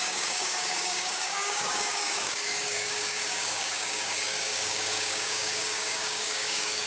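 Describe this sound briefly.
Angle grinder cutting through the steel tubes of a car's roll cage.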